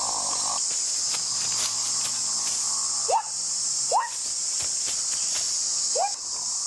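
Insects droning steadily at a high pitch. Over the drone comes a short rising call, about four times in the second half, each a second or two after the last.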